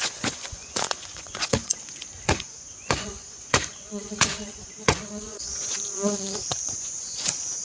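Insects buzzing steadily at a high pitch, with a run of sharp, evenly paced footsteps on dry ground and crackling twigs, about one every two-thirds of a second, through the first half.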